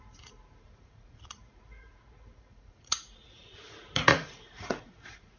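Large scissors cutting through a red cloth scarf: a few soft snips, then louder crisp cuts, the loudest a quick cluster about three and a half seconds in.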